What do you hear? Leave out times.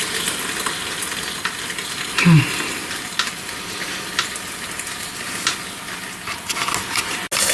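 Hot water poured from an electric kettle into a glass teapot over loose tea in a mesh infuser: a steady pouring trickle.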